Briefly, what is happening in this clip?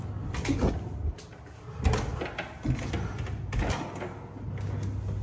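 Irregular knocks and clunks, about eight of them, from a wooden folding attic ladder and its hatch being worked and climbed, over a steady low hum.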